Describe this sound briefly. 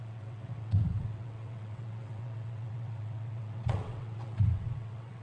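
Bare feet thudding on a wooden dojo floor as a bo staff kata is performed.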